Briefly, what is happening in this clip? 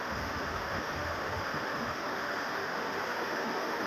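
Textile machinery running: a sectional warping machine's drum turns as it winds yarn, in a loud, steady mechanical din with no distinct beat.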